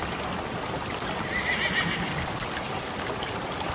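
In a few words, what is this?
river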